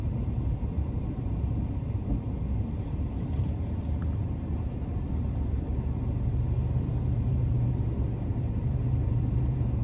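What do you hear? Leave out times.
Car cabin noise while driving: a steady low rumble of tyres and engine, heard from inside the car.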